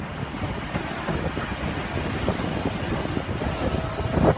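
D3-class steam locomotive rolling slowly past, tender first, its wheels rumbling on the rails. A hiss joins about halfway, and a louder burst of knocking comes near the end.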